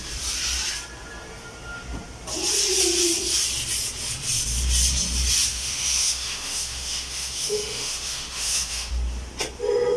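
Cloth and scouring pad scrubbing back and forth over a kitchen countertop: a rubbing hiss, with a quieter pause about a second in before it picks up again.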